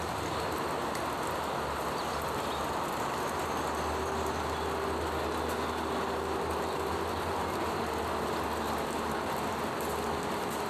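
Steady outdoor traffic rumble that swells through the middle with a faint whine, then eases off. Near the end, a plastic snack wrapper crinkles in the hands.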